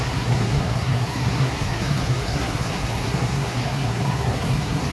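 Steady low roar from the fire under a large kazan of boiling pilaf broth. It cuts off abruptly just before the end.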